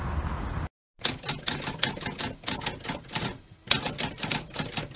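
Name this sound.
typewriter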